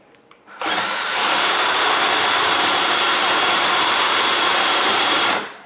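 Electric drill running steadily as its twist bit bores through an old hard drive, chewing into the metal case and platters. It starts about half a second in, comes up to speed within half a second, and spins down near the end.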